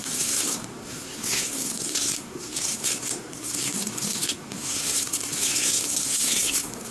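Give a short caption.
A bare hand kneading and squeezing raw minced mutton mixed with chana dal paste, chopped onion and mustard oil on a steel plate.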